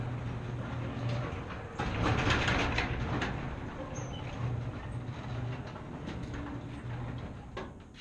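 Motorcycle engine idling with a steady low hum. About two seconds in a louder rush of noise comes over it for a second or so, and the sound drops away near the end.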